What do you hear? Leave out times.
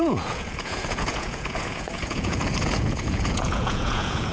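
Mountain bike descending a loose dirt trail at speed: wind buffets the camera microphone while the tyres crunch over loose dirt and fallen leaves, with constant rattles and knocks from the bike over the bumps.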